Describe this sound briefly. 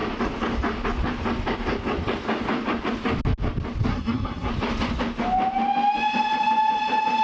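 BR Standard 9F two-cylinder 2-10-0 steam locomotive approaching under steam, with a steady rhythm of exhaust beats and hiss.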